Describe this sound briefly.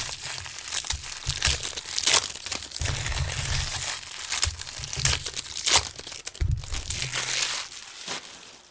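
Foil wrappers of baseball card packs crinkling and tearing as the packs are ripped open and the cards handled.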